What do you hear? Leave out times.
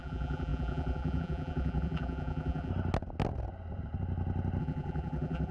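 Yamaha FZ-07's 689 cc parallel-twin running through a Ransoto aftermarket exhaust with a carbon-fibre can. It ticks over steadily at a stop.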